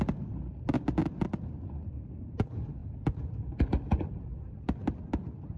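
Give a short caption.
Aerial firework shells bursting in quick, irregular succession.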